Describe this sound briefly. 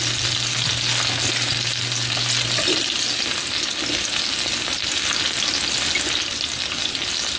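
Breaded fish fillets frying in shallow oil in a nonstick skillet: a steady, dense sizzle with scattered crackles and pops.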